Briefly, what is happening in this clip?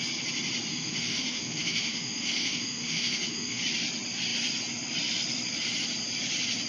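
Chorus of night insects chirping steadily, with a high, even, fast pulse that does not let up.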